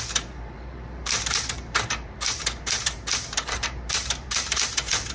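Vintage manual portable typewriter being typed on: type bars clacking against the platen in quick irregular runs of keystrokes, with a short pause about half a second in.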